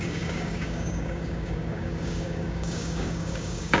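Steady low machine hum with a constant drone from the cafeteria's serving-line equipment. A short voice sound comes near the end.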